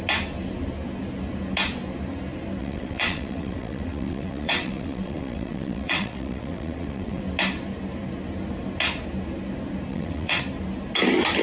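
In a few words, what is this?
metronome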